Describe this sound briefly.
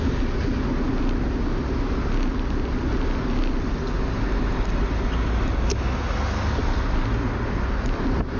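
Steady rumble of riding a bicycle through city traffic: wind and road noise on the bike camera's microphone with cars around. A few brief clicks or rattles cut through it.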